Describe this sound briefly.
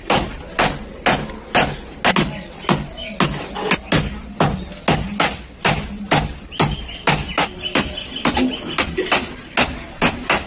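A blacksmith's hand hammer forging a red-hot billhook blade on a small anvil.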